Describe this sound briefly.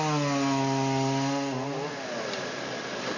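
Gas chainsaw cutting through a fallen cedar trunk. The engine pitch sags and recovers again and again as the chain bites into the wood.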